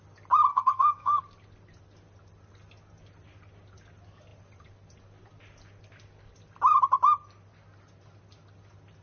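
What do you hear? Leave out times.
Zebra dove (perkutut) cooing: four short phrases of quick staccato coos, each four or five notes in a rapid run.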